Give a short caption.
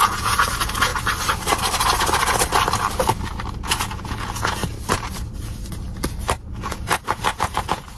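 ASMR scratching and rubbing of handheld blocks held close to the microphone, starting with a pink nail buffer block and going on to a grey block.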